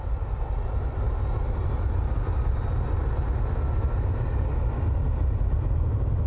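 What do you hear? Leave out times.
Boeing 757-200 jet engines whining steadily at low power with the airliner lined up on the runway.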